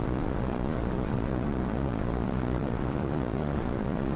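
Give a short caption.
Yamaha MT-07's 689 cc parallel-twin engine running steadily at high revs in sixth gear at about 180–190 km/h, mixed with a heavy, steady rush of wind and road noise on the camera microphone.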